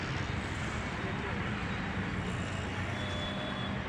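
Steady road traffic noise, a dense rumble of passing vehicles, with a short thin high tone near the end.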